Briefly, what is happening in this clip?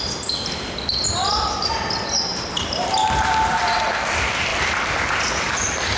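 Basketball game sounds in a large sports hall: sneakers squeaking in short chirps on the hardwood court, the ball bouncing, and players' voices calling out.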